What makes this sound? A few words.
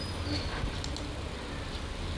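computer mouse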